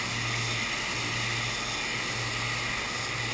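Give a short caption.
Automotive paint spray gun hissing with compressed air as it sprays the car body, over a steady low hum.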